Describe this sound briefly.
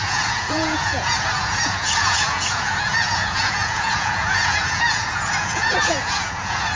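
A large flock of geese honking: a dense, continuous chorus of many overlapping calls.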